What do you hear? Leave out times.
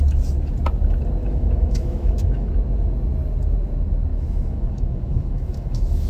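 A car driving slowly, heard from inside the cabin: a steady low rumble of engine and tyres.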